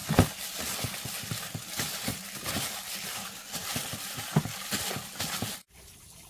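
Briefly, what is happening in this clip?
Water splashing and trickling, with frequent knocks and clatter.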